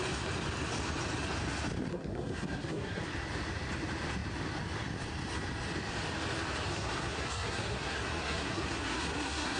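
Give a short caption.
A Norfolk Southern freight train's cars rolling past, steel wheels running on the rails in a steady, loud noise.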